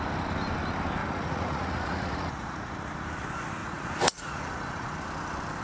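A golf driver striking a teed ball: one sharp crack about four seconds in, over a steady low background rumble.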